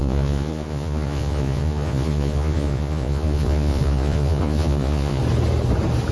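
Inflatable dinghy's outboard motor running steadily under way, a low steady hum with wind buffeting the microphone and water rushing past.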